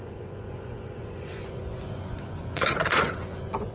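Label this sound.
toy car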